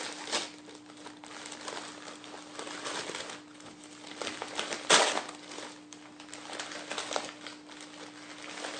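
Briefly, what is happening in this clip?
Paper gift wrapping being crumpled and torn open by hand, in irregular rustling bursts.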